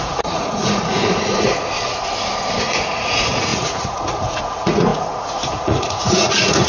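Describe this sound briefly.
Long kitchen knife slicing and scraping through a yellowtail fillet against a cutting board.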